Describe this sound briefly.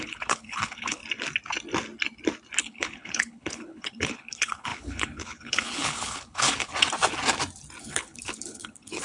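Close-up eating sounds of crispy fried chicken: crunching bites and wet chewing.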